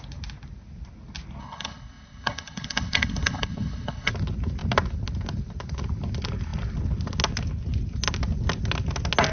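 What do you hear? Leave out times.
Wood campfire crackling in a metal fire ring, a steady scatter of sharp snaps and pops over a low hiss.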